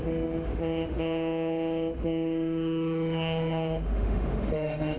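Semi-truck air horns blowing as tractor-trailers pass: a few short blasts, then one long blast of nearly two seconds, and after a short break another horn starts near the end. Diesel engines and tyres rumble underneath.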